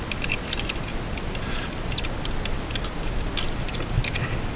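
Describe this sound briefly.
Irregular light metallic clicks and clinks of via ferrata climbing gear, such as carabiners and hands on the steel safety cable, as the climber moves along it.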